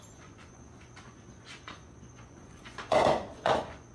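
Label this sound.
mixing bowl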